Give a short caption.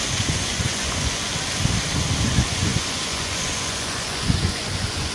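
Fire hose spraying a steady jet of water, a continuous rain-like hiss, with low rumbles now and then.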